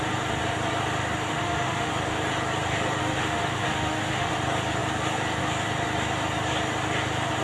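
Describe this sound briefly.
Steady machine hum with several constant tones, unchanging throughout, with a few faint ticks.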